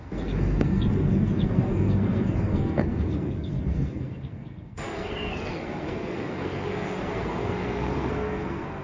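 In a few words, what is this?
chick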